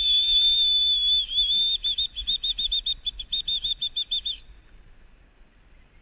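A whistle blown loud and close: one long held blast of about two seconds, then a quick run of short toots, about six a second, that stops suddenly about two-thirds of the way through.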